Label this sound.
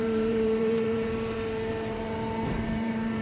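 hydraulic baler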